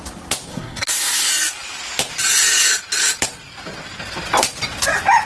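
Hammer blows on a red-hot chainsaw bar held on an anvil, four sharp strikes a little over a second apart, with two longer rasping scrapes between them. A rooster starts crowing near the end.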